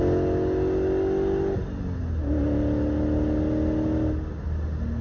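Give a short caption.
BMW M60 V8 pulling hard under full throttle, heard from inside the cabin.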